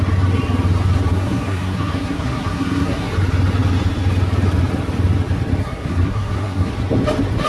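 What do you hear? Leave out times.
Motorbike street traffic: scooter and motorbike engines running and passing, making a steady low rumble.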